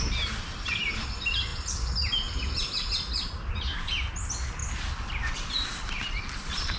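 Wild songbirds chirping and singing, many short calls overlapping, over a low steady rumble.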